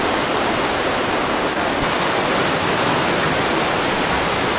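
Steady rush of a fast-flowing mountain stream, which steps up louder about two seconds in.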